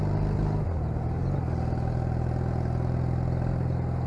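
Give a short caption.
1996 Honda CMX250C Rebel's 234 cc air-cooled parallel-twin engine running as the motorcycle rides along.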